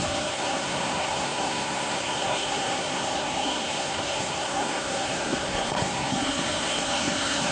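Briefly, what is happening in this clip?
CNC-converted Precision Matthews PM-25MV benchtop mill slotting a block of plastic: the spindle and end mill run steadily through the cut.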